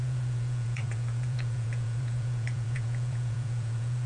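A long paper receipt handled in both hands, giving a scatter of small crinkles and ticks that start with one sharper click about a second in. Under it runs a steady low hum.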